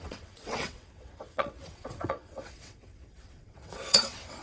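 Handling noises from a powder-coated steel winch mounting plate being turned over in the hands: scattered light knocks and rubbing, with one sharp click about four seconds in.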